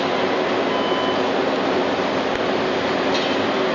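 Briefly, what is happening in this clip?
Steady loud machine noise of an ingot-casting line: the melting furnace and a chain conveyor of ingot molds running. A scattering of sharp metal clinks sounds through it, from the ladle and skimmer striking the molds.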